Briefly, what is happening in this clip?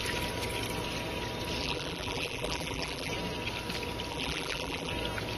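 Melted butter bubbling and sizzling softly in a stainless steel saucepan as a silicone spatula stirs it: the water in the butter boiling off on the way to brown butter. A faint steady high tone runs underneath.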